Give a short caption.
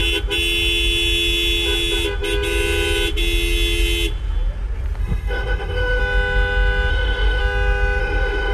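Several car horns honking together in a long, held chorus of different pitches, with a few brief gaps.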